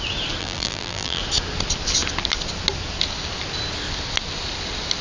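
A hiker's footing on a rocky, leafy trail: scattered sharp clicks and snaps, the two loudest about two and a half and four seconds in, over a quiet woodland background with faint short high chirps.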